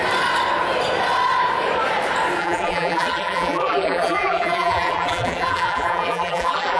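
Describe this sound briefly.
Live sound of a high school basketball game in a gymnasium: a steady din of indistinct crowd voices, with a basketball bouncing on the hardwood floor and short knocks of play, echoing in the large hall.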